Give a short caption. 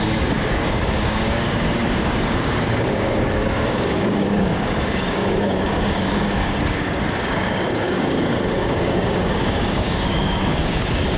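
Rotax Max DD2 125 cc two-stroke kart engine running on track, heard onboard, its note wavering up and down at part throttle over a steady noisy rumble.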